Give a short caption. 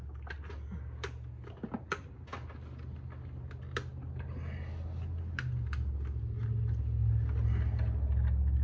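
Spark plug wires being worked off a distributor cap by hand: an irregular string of small clicks and snaps.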